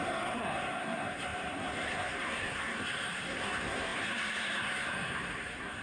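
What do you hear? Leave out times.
Ice hockey play: skates carving and scraping on the ice.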